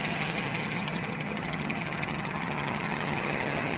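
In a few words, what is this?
road traffic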